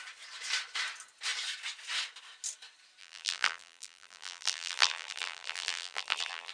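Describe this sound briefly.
Thin sheet-metal panel rattling and scraping as it is slid and flexed across a sheet-metal brake, in an irregular string of clatters and clicks.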